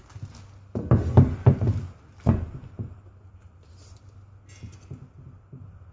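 Knocks and thunks of steel winch mounts being handled and set against each other on a wooden workbench, a cluster of them about one to two and a half seconds in, then a few lighter taps.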